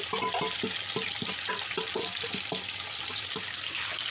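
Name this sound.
frying food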